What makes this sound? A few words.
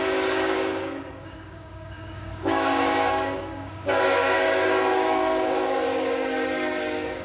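train horn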